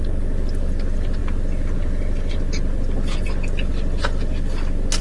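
Close-up chewing of a fried chicken sandwich on a soft bun: a bite at the start, then scattered small crunches and wet mouth clicks, over a steady low hum.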